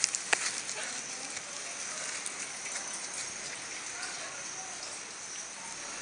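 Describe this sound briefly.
Hand digging and scraping through loose soil around a sweet potato tuber.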